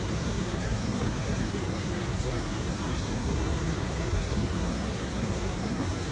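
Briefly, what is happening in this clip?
Water pouring over a low river weir into the pool below: a steady, even rushing.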